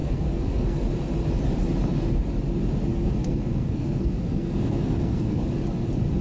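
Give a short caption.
Airbus A320-214 taxiing at idle thrust, heard inside the cabin: a steady low rumble and hum from its CFM56 engines and rolling gear.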